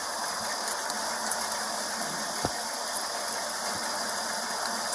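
Steady background hiss of outdoor street ambience picked up by a body-worn camera's microphone, with a few faint clicks and one soft knock about two and a half seconds in.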